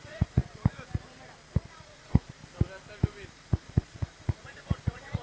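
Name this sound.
taps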